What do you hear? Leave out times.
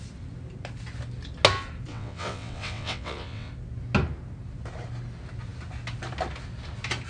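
Household items being handled, taken out of a plastic laundry basket and set down on a countertop: scattered knocks and clatters.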